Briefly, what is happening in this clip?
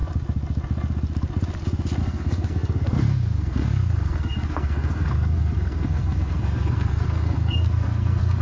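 Bajaj AX100's 100 cc two-stroke single-cylinder engine running as the motorcycle is ridden over a rough dirt trail, the revs rising and falling.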